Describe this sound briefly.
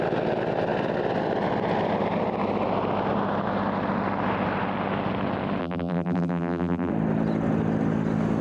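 Russian military attack helicopters (Mi-24, Ka-52, Mi-28N) flying past, giving a loud, steady rotor and turbine noise with a held low drone.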